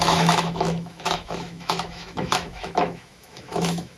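A plastic sewer-pipe reducer being twisted and pushed onto a 50 mm plastic pipe, the plastic parts rubbing with a low, stop-and-start creaking and short scraping strokes.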